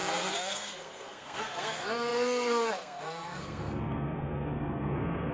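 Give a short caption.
Small two-stroke petrol engines of 1:5 scale RC rally cars revving up and falling off again and again, the pitch rising and dropping as they are driven through a cone course.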